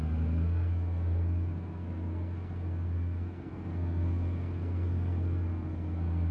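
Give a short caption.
Cat C15 inline-six diesel of an International 9300 truck, heard from inside the cab as it drives along, a steady low drone.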